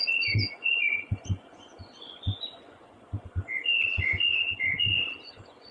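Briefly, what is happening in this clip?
Small songbirds singing.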